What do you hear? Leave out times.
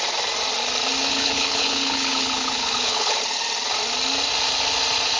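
Electric drill spinning a hole-saw bit as it bores into a granite slab: a steady motor whine with gritty grinding of stone.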